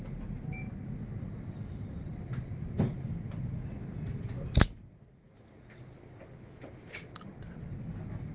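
Assisted-opening folding knife (SOG Quake XL) snapping its blade open and locking, with one sharp metallic click about four and a half seconds in. Lighter clicks of the knife being handled come before and after it.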